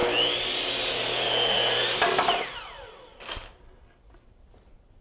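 DeWalt miter saw crosscutting a walnut board: the motor starts and the blade cuts with a steady high whine for about two and a half seconds, then winds down with a falling whine. A brief knock follows.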